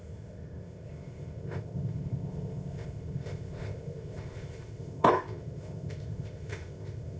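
Small clicks and taps from handling a metal pipe-tobacco tin, with one sharp click a little past halfway and a softer one about a second and a half later, over a steady low hum.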